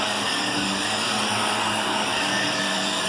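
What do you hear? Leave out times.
Shark upright vacuum cleaner running steadily as it is pushed over carpet: a constant motor and airflow noise with a steady tone in it.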